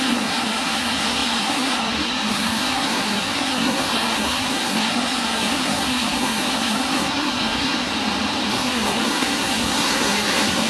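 Harder & Steenbeck Infinity airbrush spraying paint with a steady hiss of air, over a constant mechanical hum. The highest part of the hiss drops away briefly twice, as the trigger is eased.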